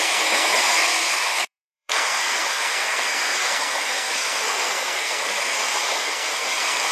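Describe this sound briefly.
Greater Anglia electric multiple-unit train passing close by without stopping: a steady, loud rush of wheels on rail and moving air.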